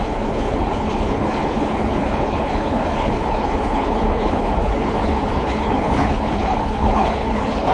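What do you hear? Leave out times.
Inside a London Underground Piccadilly line 1973 Tube Stock carriage on the move: a steady rumble of wheels on rail under a constant hum. Faint tones slide up and down, and scattered clicks come from the wheels crossing rail joints.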